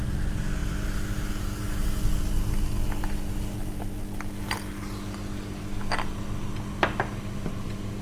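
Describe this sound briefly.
Glassware clinking.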